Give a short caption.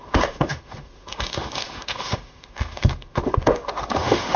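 A cardboard trading-card box being opened and handled by hand: several sharp knocks and taps of the box, with two stretches of tearing, crinkling packaging.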